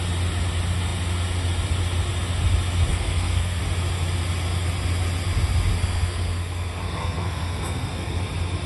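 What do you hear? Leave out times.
Steady low hum with a faint hiss, the electric blower fan of an inflatable Santa yard decoration running continuously to keep it inflated.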